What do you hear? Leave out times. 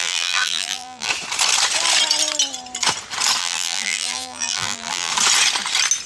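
A rake dragged through leaf litter full of broken glass.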